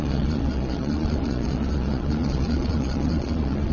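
2B graphite pencil shading on paper with light pressure: a faint, steady scratching of strokes laid down as a layer of tone.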